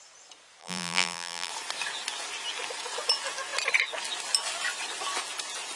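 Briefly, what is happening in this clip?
A wooden utensil stirring pieces of pig trotter in a pot of sizzling, bubbling liquid, with small scrapes and clicks against the pot.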